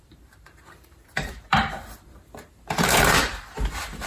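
A deck of tarot cards being shuffled by hand. There is a quiet start, then a couple of short rustles, a longer, louder shuffle about three seconds in, and a few light card clicks.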